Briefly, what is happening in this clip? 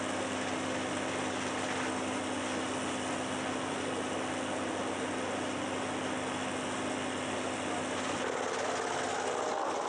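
Mobile wood chipper and log-grapple excavator running at full work, a loud steady engine drone with heavy mechanical noise.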